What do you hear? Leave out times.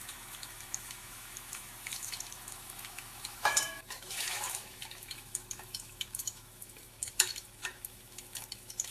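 Kitchen cooking sounds: batter being scraped from a plastic bowl.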